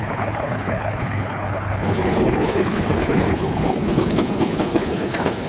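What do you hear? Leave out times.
Vintage W-class electric tram running along street track.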